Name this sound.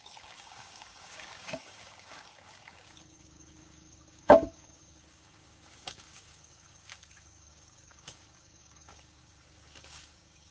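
chopping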